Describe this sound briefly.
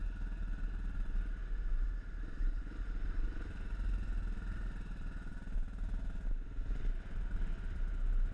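Dirt bike engine running as the bike is ridden along a rough dirt trail, heard from the rider's helmet camera, with a heavy low rumble and a steady mid-pitched engine note.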